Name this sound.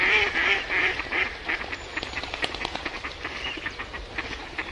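duck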